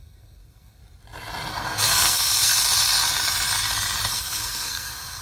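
Small firework spraying sparks with a loud, even hiss that starts about a second in, holds for about four seconds, then fades out near the end.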